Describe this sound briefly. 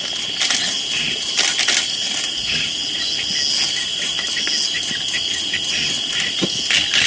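Night insects calling in a steady, high-pitched chorus at two constant pitches, with scattered short crackles and clicks a few times.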